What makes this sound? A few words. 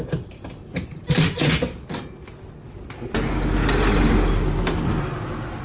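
power drill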